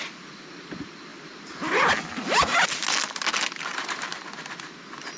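Plastic bag of shredded cheese crinkling and rasping as it is handled and opened. There is a short burst of rustle with quick zip-like sweeps about one and a half to three and a half seconds in.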